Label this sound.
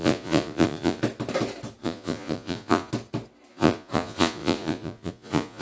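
drum set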